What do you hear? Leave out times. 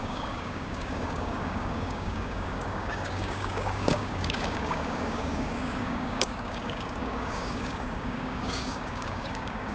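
Lake water sloshing and splashing close to the camera as people wade and swim through it, with a few brief knocks.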